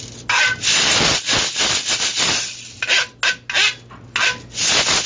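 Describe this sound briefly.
A large ridged metal tube instrument with metal end caps, a güiro-like scraper, scraped with a stick.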